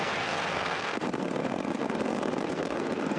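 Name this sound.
fireworks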